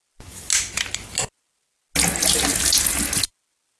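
Water poured from a glass bottle into a drinking glass, heard as two short spells of about a second each. There are a few sharp glassy clinks in the first spell, and each spell cuts off abruptly.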